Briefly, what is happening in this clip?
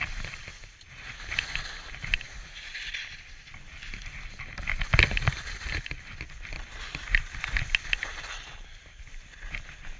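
Skis sliding and scraping over snow, the hiss swelling in surges with each turn and dropping back on the gentler stretches.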